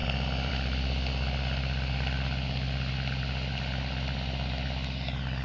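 Aeronca L3 light plane's small air-cooled four-cylinder engine and propeller running steadily as it flies overhead.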